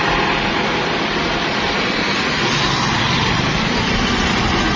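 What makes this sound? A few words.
motorcycle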